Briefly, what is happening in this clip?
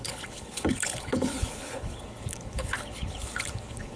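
Wooden otter tail canoe paddle taking stroke after stroke through calm water.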